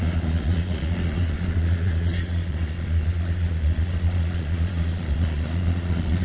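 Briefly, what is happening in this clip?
Freight train of BNSF covered grain hopper cars rolling past, their steel wheels running loudly and steadily on the rails.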